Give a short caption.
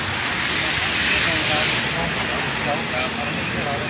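Loud, steady outdoor noise, like road traffic, with indistinct voices of people talking.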